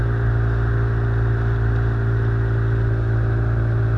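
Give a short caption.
Outboard motor driving an inflatable boat upriver at a steady throttle: an even, unchanging engine drone.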